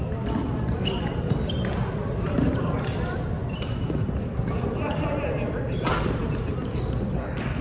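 Badminton rally: sharp racket strikes on the shuttlecock, the loudest about six seconds in, with short shoe squeaks on the court mat, over the echoing chatter of a busy sports hall.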